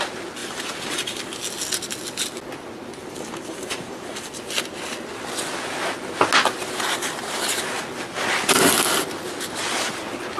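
Small handling sounds of fittings on an electric motor that is not running: scattered light ticks and rustles, one sharp click about six and a half seconds in, and a brief scraping rustle about nine seconds in.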